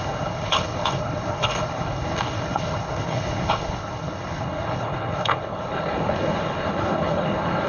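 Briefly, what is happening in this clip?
Kitchen knife chopping bitter gourd on a wooden cutting board: a few sharp knocks of the blade on the board, a lull.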